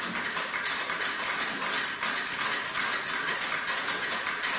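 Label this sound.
clicking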